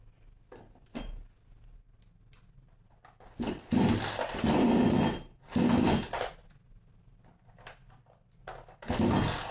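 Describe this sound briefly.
PIT two-stroke chainsaw being pull-started: a few light clicks as its controls are set.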